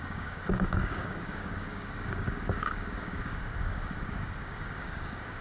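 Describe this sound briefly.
A distant motorcycle engine running as the bike rides up a shallow, rocky stream, heard faintly over the steady rush of the stream water.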